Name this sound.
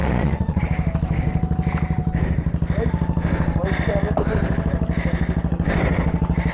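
motorcycle engine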